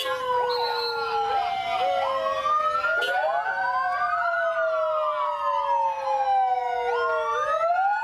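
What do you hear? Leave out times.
Several vehicle sirens wailing over one another, each tone sweeping up quickly and falling slowly, with short high chirps now and then.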